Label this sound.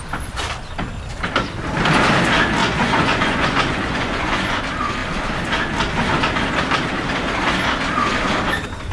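garage door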